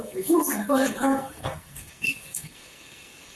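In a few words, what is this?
voice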